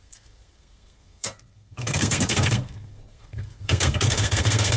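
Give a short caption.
Rapid rattling and scraping at a concrete-pipe box trap.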